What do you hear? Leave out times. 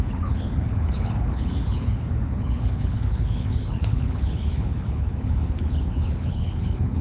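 Scattered faint, high bird chirps over a steady low rumble.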